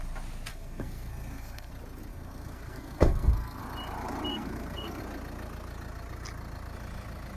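A car door shutting with a heavy thump about two and a half seconds in, followed by three short high beeps from the car about half a second apart, over a steady low rumble.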